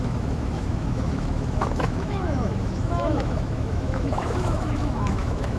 San Jacinto de Buena Fe, Ecuador - At the river, recording.
Ambiance recording from the set: Verano en la Ciudad del Rio.